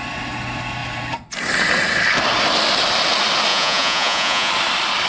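Everbilt 1/2 hp shallow well pump motor running with a steady hum. About one and a half seconds in, a loud, steady rush of water takes over as a strong jet sprays from the open PVC outlet pipe under pump pressure.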